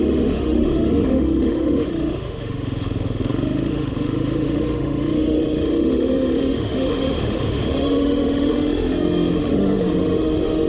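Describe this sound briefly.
Dirt bike engine running under way on a rocky trail, its pitch rising and falling repeatedly as the throttle opens and closes.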